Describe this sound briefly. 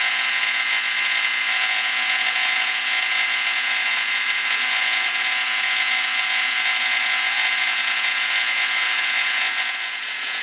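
Domestic sewing machine running steadily at speed while free-motion stitching: a faint, even motor whir.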